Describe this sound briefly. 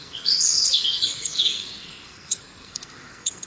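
Small birds chirping: many short high calls in irregular bursts, over a faint steady outdoor background.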